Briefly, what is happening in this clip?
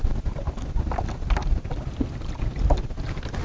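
Water splashing and sloshing as a large redfish is held by the tail in the water at a kayak's side to revive it for release.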